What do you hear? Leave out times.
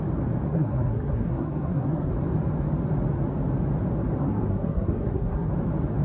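Steady cabin noise inside a Boeing 737 MAX 8: an even, low rumble of its CFM LEAP-1B engines and rushing air, unchanging throughout.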